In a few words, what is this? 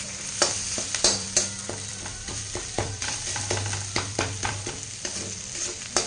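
frying pan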